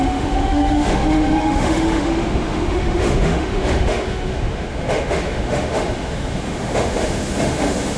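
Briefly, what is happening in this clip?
Osaka Midosuji Line subway train pulling out of the station.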